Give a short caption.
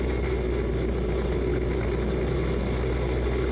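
Dirt-track race car's engine running steadily at low revs, heard loud from inside the cockpit, with no revving.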